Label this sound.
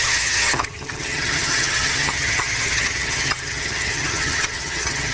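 sizzling oil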